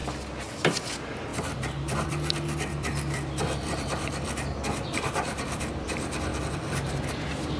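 Irregular scraping and rubbing at the lower ball-joint end of a front stabilizer link as it is cleaned of dirt and corrosion before being sprayed with penetrating oil.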